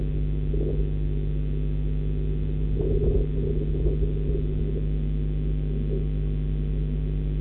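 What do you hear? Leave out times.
Steady electrical hum of a nest-box camera's microphone, several low tones held level, with irregular soft low rumbles and bumps now and then.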